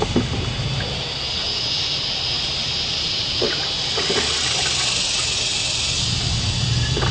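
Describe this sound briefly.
Rustling and soft clicks of harvested long beans and okra being handled and sorted, over a steady high hiss.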